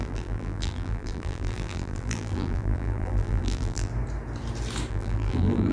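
Crisp crunching and chewing of raw lettuce leaves, with scattered crackles as leaves are torn, over a steady low hum.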